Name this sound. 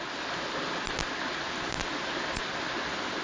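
twig snap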